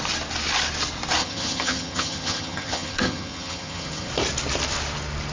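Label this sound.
stir-frying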